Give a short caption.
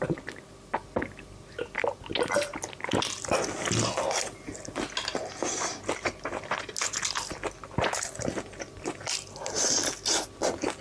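Close-miked eating: wet biting, chewing and lip-smacking on grilled sausage and meat in chili oil, a steady stream of sharp, irregular mouth clicks.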